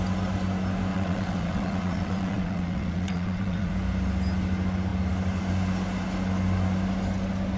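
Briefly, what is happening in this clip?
Heavy earthmoving machine's diesel engine running steadily at a constant pitch, with a few faint clicks.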